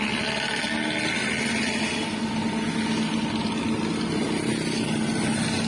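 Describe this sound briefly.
A Luragung-style intercity bus with a loud, raspy aftermarket exhaust (knalpot cempreng) running as the bus pulls away on light throttle.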